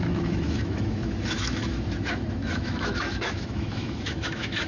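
A string of irregular, gritty scrapes and crunches on gravel and concrete, over a steady low rumble.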